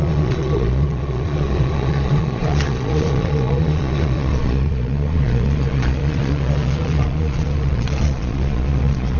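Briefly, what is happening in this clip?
MAZ-206 city bus driving, heard from inside the cabin: a steady engine and road rumble.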